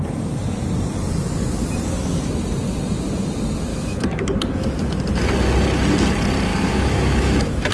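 Hikari programmable sewing machine running a one-step test, its motors driving the feed frame along the programmed path as a steady mechanical whir. There are runs of sharp clicks about halfway through and again near the end, and the whir is louder in between.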